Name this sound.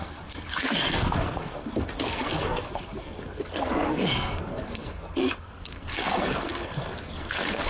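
paddling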